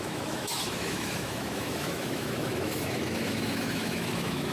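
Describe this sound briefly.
Steady background road-traffic noise from the street.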